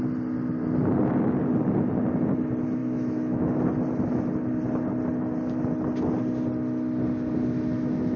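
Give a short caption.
Speedboat engine running steadily at speed, a constant drone under the rush of water and wind on the microphone.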